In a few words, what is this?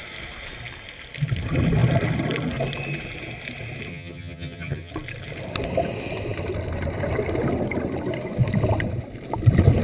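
scuba bubbles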